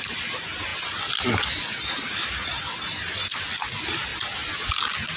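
Mouth sounds of eating small raw green catmon fruits dipped in chili salt: a few sharp crunches and wet clicks as the fruit is bitten and chewed, including a cluster near the end. Faint high chirps repeat about three times a second through the middle.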